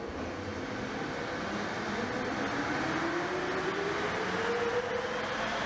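Rubber-tyred VAL automatic metro train running through a tunnel, with a whine that rises in pitch over a few seconds. Another metro train passes close by on the adjacent track from about four seconds in.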